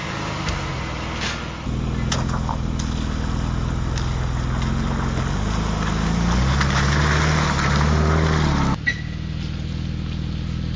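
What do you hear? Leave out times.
A 2005 Jeep Liberty's engine running as it crawls a rough off-road trail.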